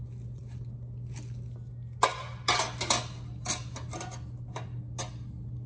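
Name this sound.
metal parts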